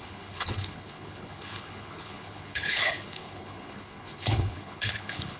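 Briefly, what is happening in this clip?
A flat metal spatula scraping and knocking on a dosa griddle several times as stuffed murtabak parcels are turned and pressed, over a faint sizzle of them toasting.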